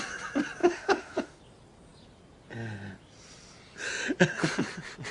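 A man chuckling in two bouts of short, broken laughs, the second starting about halfway through, with a brief hum between them.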